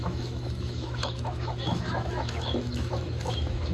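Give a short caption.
Chickens clucking.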